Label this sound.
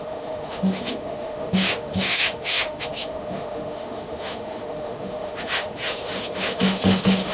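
dough shaping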